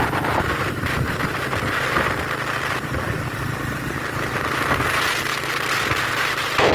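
Motorbike engine running steadily at cruising speed, with road and wind noise. About six and a half seconds in, wind suddenly starts buffeting the microphone and becomes much louder.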